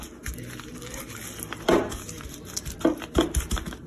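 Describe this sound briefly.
Gloved hand rubbing minced garlic over raw salmon fillets on a metal baking sheet: faint wet rubbing and rustling, broken by a few sharp knocks.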